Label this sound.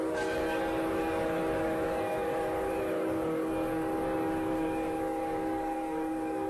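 train whistle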